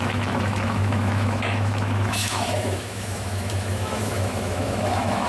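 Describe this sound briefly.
Metal spatula stirring and tossing spiced mixed vegetables in a large black wok.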